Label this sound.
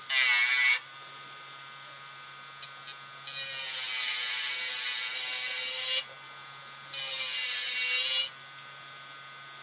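nail drill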